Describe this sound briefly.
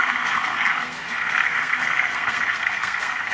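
Model diesel locomotive in British Rail blue running slowly along the layout track, a steady hissing run that swells and dips a few times.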